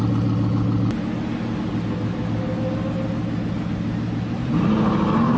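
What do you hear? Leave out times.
Bugatti Veyron's quad-turbocharged W16 engine idling with a steady low note.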